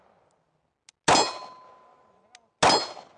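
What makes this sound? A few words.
pistol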